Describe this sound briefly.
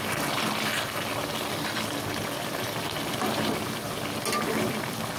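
Chicken and potatoes sizzling in oil and spice masala in a metal kadai while being stirred with a metal spatula. The spatula scrapes and taps against the pan now and then. This is the dry sautéing (kosha) stage of a chicken curry.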